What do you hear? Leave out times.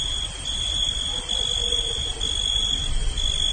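Insect trilling on one steady high pitch.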